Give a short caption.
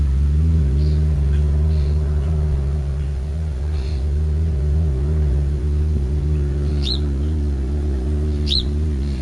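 Steady low engine drone made of several layered tones.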